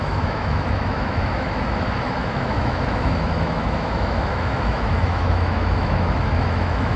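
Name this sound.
traffic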